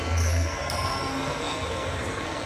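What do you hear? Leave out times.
Indoor basketball game: a basketball bouncing on a hardwood court in repeated thumps, short high sneaker squeaks and players' voices echoing in a large gym.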